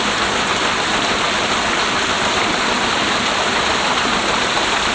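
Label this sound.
water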